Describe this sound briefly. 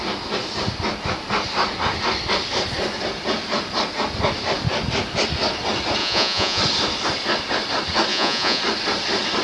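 Steam locomotive working toward the listener.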